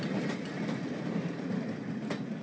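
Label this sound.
steam train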